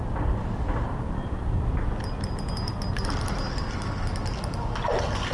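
A fishing reel being cranked in, a run of fast ticks with a thin high whine lasting about two and a half seconds, over a steady low background rumble. Near the end a sharp knock and a short rustle as the crappie comes up onto the wooden dock.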